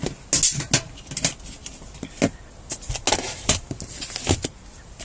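Small objects being handled and set down on a tabletop: irregular sharp clicks and light knocks, a few each second.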